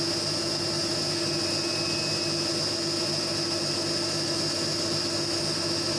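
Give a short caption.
CNC milling machine's spindle running steadily as an end mill cuts a metal block under coolant spray, with a steady high whine over the cutting and spray noise.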